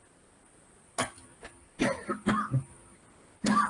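A man coughing in a series of short, sharp coughs: one about a second in, two close together around two seconds in, and a last one near the end.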